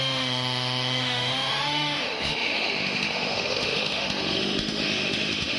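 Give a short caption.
Stihl MS440 two-stroke chainsaw cutting through a durian tree trunk under load, its engine pitch rising and falling slightly as the bar is worked through the wood.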